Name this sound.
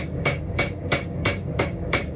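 hammer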